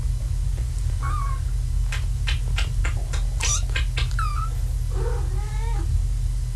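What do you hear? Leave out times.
Three-week-old kittens mewing.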